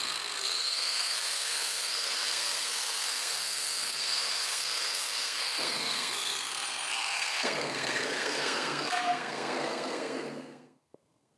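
Angle grinder with an abrasive disc chamfering the edge of thick-walled steel tube: a steady high whine over a grinding hiss. Later the whine slowly falls in pitch as the grinder winds down, and the sound cuts off shortly before the end.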